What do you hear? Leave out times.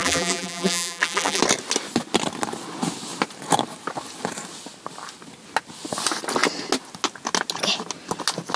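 Scattered clicks and crackles from a plastic water bottle being handled and drunk from, coming in short clusters with quieter gaps between.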